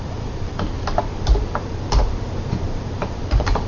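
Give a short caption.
Typing on a computer keyboard.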